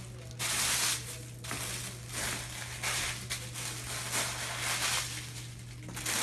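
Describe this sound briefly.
Tissue paper rustling and crinkling in irregular bursts as it is pulled from a paper gift bag, over a steady low hum.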